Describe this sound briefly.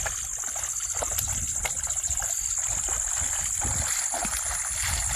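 Shallow marsh water splashing and sloshing as a hooked rohu thrashes at the angler's feet and he wades out through the water and weeds, with scattered sharp splashes and footfalls.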